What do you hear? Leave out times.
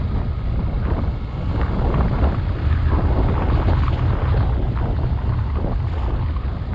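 Wind buffeting the microphone on a moving Yamaha 150 cc motorcycle, a heavy gusty rumble.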